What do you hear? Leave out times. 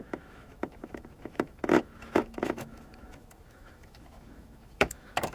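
Irregular clicks and light knocks of a socket driver backing out a 7 mm bolt from the plastic dash trim, with the trim rattling as it is handled.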